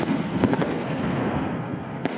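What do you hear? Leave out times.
Aerial fireworks display: shells bursting in rapid succession, with sharp bangs and rolling rumble throughout.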